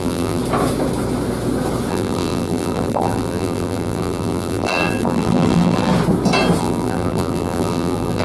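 Metal kitchen utensils and cookware being handled: a few scattered clinks and knocks. The sharpest comes about four and a half seconds in and rings briefly, and there is a short cluster of knocks a little after it.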